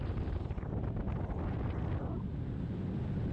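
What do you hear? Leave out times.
Bass boat's outboard motor running at speed, with heavy wind noise buffeting the microphone and water rushing past the hull.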